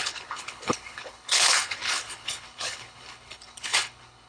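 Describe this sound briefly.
Handling noise as a piece of hookup wire is fetched and handled: scattered light clicks and rustles.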